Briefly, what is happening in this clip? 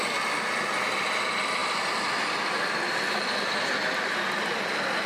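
Steady background din of a busy trade-fair hall, an even wash of noise with no single event standing out.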